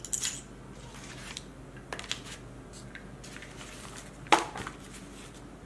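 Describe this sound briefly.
Crumpled paper crinkling under a hand, with small clicks and taps of metal jewellery findings handled in a plastic tray.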